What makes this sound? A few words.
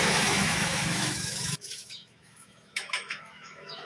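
camshaft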